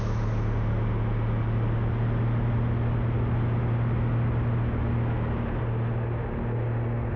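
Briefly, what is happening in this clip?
Kitfox light aircraft's engine and propeller running steadily.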